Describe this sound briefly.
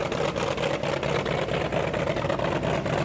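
Messerschmitt Bf 109 fighter's piston engine running steadily at idle on the ground, propeller turning.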